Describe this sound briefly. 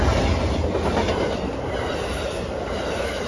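Amtrak passenger train led by a GE Genesis diesel locomotive passing close by.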